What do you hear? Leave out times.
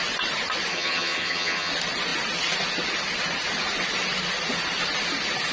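Wooden chopsticks clicking against a metal frying pan as potato fries are lifted out of the oil: a few clicks early.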